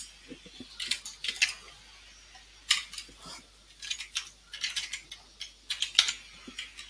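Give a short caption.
Typing on a computer keyboard: irregular runs of quick keystrokes broken by short pauses.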